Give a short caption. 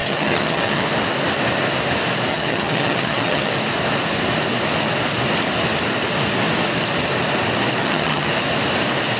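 Steady rainfall, an even hiss that holds without a break.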